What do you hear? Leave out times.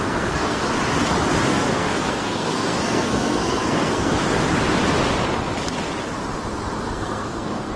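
Ocean surf washing onto the beach at high tide, a steady rush that swells louder several times as waves break.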